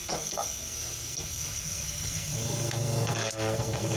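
Metal wood stove door being unlatched and swung open onto a burning wood fire: scattered sharp metal clicks and knocks, with a steady low drone for about two seconds from just past halfway.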